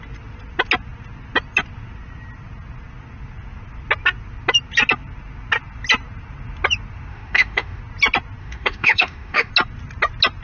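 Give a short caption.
Peregrine falcon pecking in the nest box's gravel.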